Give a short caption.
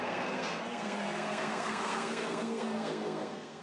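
Subaru Legacy RS Group A's turbocharged 2.0-litre flat-four boxer engine running hard as the car drives through the corners under load.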